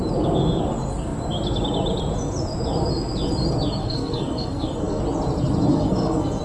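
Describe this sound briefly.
Several garden songbirds singing, with overlapping chirps and quick descending trills, over a steady low outdoor rumble.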